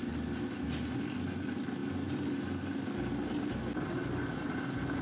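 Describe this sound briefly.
Planetary dough mixer running steadily on slow speed, its dough hook turning flour and water into a sourdough dough in a steel bowl.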